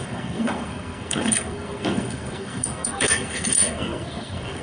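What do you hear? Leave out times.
Scattered clinks and taps of a serving spoon against a steel pot and a small glass bowl as curry is ladled out.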